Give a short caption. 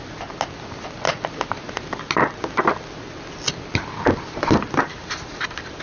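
Irregular clicks, taps and knocks of hands working small machine screws into a plastic headset shell with a screwdriver.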